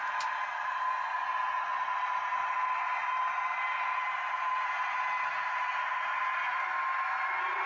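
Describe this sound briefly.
N-gauge model train running on the layout's track: a steady whine from the locomotive's motor over a hiss of wheel and rail noise, with a lower hum that shifts in pitch a few times.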